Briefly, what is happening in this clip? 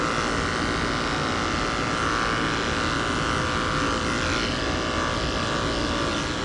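Electric dog grooming clippers running steadily as the blade trims the hair around a dog's paw, the hum rising and falling slightly as it moves through the coat.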